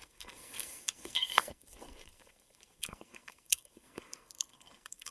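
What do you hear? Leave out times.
Hamster crunching and chewing a mealworm: irregular crisp little bites and nibbles.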